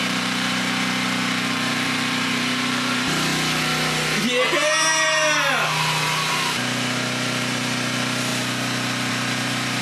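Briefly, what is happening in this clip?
Portable gasoline generator running with a steady hum, powering a refrigerator through an extension cord.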